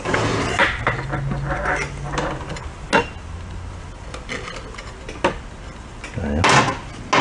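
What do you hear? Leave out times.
Small metal parts clicking and clattering by hand as the governor linkage is unhooked and the carburetor and fuel tank are worked off an old small engine, with a few louder sharp knocks.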